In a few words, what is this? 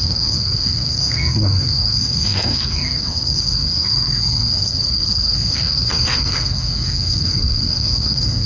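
insect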